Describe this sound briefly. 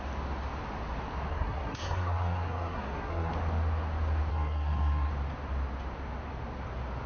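Hammer blows on a tool held against a porcelain sink, chipping the ceramic: sharp cracks at irregular intervals, sometimes in quick runs of two to four, with pauses between. A steady low rumble runs underneath.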